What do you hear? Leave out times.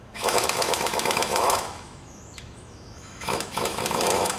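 Cordless impact driver running the blade-mounting bolts of a hydraulic shear home in short hammering bursts: one brief burst.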